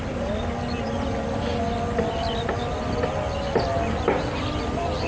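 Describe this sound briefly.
Outdoor ambience of many faint, short high chirps from small birds and insects over a steady hum.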